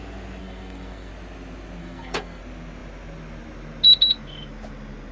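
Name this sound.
air conditioner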